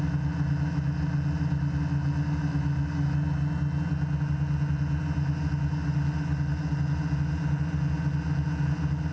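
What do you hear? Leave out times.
QAV500 quadcopter's brushless motors and propellers humming steadily as it hovers, heard up close from the GoPro mounted on its frame.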